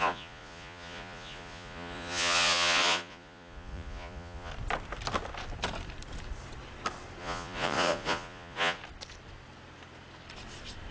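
A brief, loud whir of a small motor-driven tool lasts about a second, starting about two seconds in. Scattered sharp clicks and knocks follow as wooden door frames and hand tools are handled on a plywood work table.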